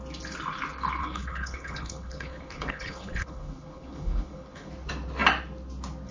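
Rose-petal water poured through the mesh filter of a glass cold-brew carafe, trickling and dripping into the glass, with a few light knocks, the loudest about five and a half seconds in.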